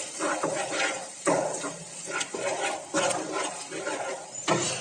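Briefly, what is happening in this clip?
Flat spatula stirring and scraping a thick onion-tomato masala paste frying in a nonstick kadai, with irregular soft knocks of the spatula on the pan.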